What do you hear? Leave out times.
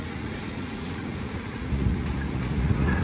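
Heavy dump truck driving towards the microphone on a dirt road.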